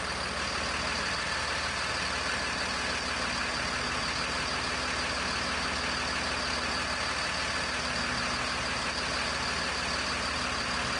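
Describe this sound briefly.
Diesel engine of a 2007 Freightliner M2 bucket truck idling steadily while the Lift-All aerial boom is worked.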